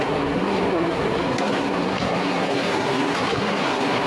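Ocean surf washing in over a shallow sandy beach, a steady rush of breaking waves and foam, with wind buffeting the microphone.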